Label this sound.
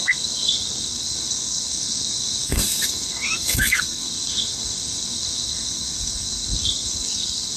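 bulbul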